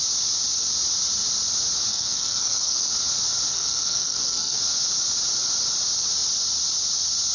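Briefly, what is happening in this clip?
Loud chorus of periodical cicadas.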